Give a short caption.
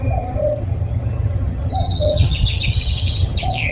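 Birds calling.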